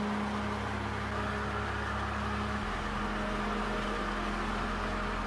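A car driving at road speed, heard from inside the cabin: a steady engine hum under the rush of tyre and road noise. The low hum shifts slightly in pitch about halfway through.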